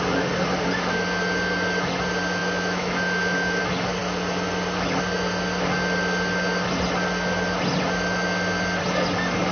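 Lulzbot TAZ 5 3D printer printing: its stepper motors whine in steady tones that switch on and off every second or so as the tool head moves, over a steady hum.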